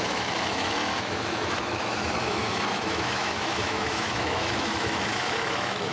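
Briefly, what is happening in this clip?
Several demolition-derby cars running at once on open exhaust stacks, a loud steady din of engines with some rising and falling revs.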